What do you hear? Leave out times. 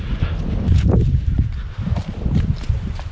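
Wind buffeting the camera's microphone in a steady low rumble with gusts.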